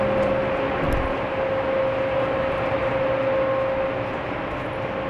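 Steady running noise of a warship's machinery, with a constant hum held on one note; a single thump about a second in.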